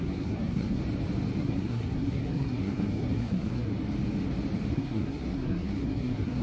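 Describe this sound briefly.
Steady cabin noise inside an Airbus A320-200 airliner in flight: a constant low rumble of the engines and rushing air, with a faint steady whine above it.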